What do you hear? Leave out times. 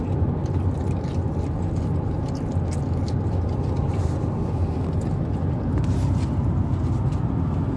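Steady low hum of a car's interior, with a few faint clicks.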